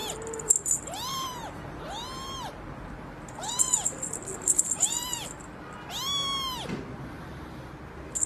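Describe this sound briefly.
A young kitten mewing over and over.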